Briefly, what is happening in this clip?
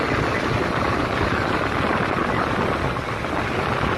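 Seashore ambience: surf breaking steadily, with wind rumbling on the microphone and faint voices in the background.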